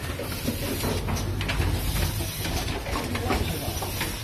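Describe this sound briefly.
Automatic rapid test kit assembly machine running.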